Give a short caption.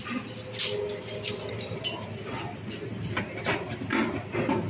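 Scattered faint clicks and taps: bangles clinking as hands press a potato-stuffed dough ball into dry flour and work it on the rolling board.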